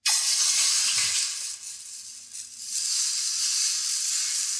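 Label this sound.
saucepan quench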